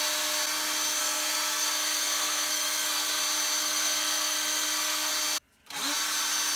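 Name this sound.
power drill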